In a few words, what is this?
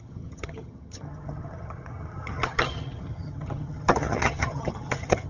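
skateboard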